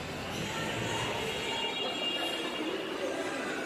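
Mall carousel running: a steady mechanical rumble from the turning platform, with a thin high squeal in the middle.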